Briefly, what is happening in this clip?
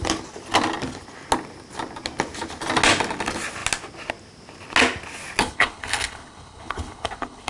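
Plastic screen bezel of an HP EliteBook 8540w being pried off with a plastic spatula: scattered sharp clicks and snaps as the bezel lets go, with scraping and rattling of plastic in between.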